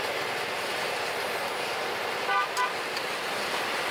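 A vehicle horn sounds two short beeps about two and a half seconds in, over a steady hiss of street noise.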